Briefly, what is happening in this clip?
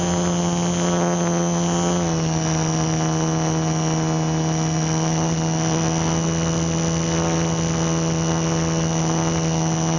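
Electric motor and propeller of a HobbyZone Super Cub LP radio-controlled model airplane in flight: a steady whine.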